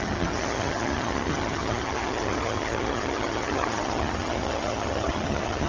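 Shallow river water rushing and babbling steadily over a bed of rounded cobbles and boulders.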